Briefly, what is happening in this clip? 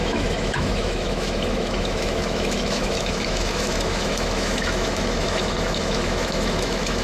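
Bacon sizzling in a frying pan on a small propane camp stove, a steady hiss.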